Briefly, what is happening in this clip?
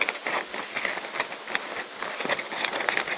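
Folded paper rustling and crinkling as origami units are handled and slotted together into a modular paper ball, with many small irregular clicks and scratches.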